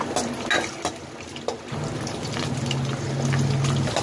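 Eggs sizzling in hot oil in a kadai while a metal spatula scrambles them, with a few sharp clicks of the spatula against the pan.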